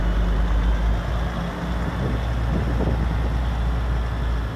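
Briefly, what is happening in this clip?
Steady low diesel-like engine drone from the radio-controlled construction models.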